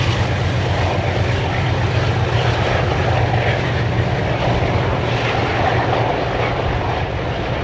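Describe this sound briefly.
Two ALCO diesel-electric locomotives, a NSW 44 class and a 45 class, working hard at the head of a passenger train, giving a loud, steady low engine drone.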